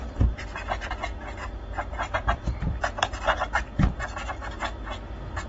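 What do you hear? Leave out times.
Felt-tip marker writing words on paper: faint, short scratching strokes.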